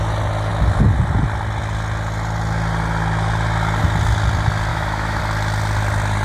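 Swaraj 855 tractor's turbocharged three-cylinder diesel engine running steadily under heavy load as it pulls a disc harrow at speed. Two brief low rumbles come through, about a half and four seconds in.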